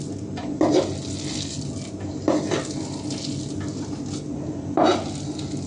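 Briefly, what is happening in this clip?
Wooden spatula scraping thick coconut burfi mixture out of a non-stick kadhai into a metal tray.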